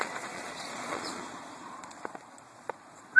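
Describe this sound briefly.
A car passing on the street.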